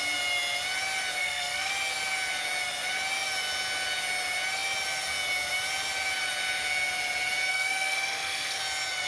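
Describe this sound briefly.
Electric car polisher spinning a foam pad with polishing paste against a plastic headlight lens: a steady motor whine whose pitch wavers slightly.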